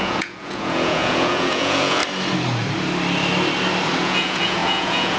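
A motor vehicle's engine running and revving over steady traffic noise. Its pitch dips and then climbs again about two and a half seconds in.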